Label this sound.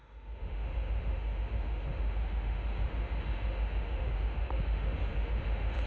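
freight train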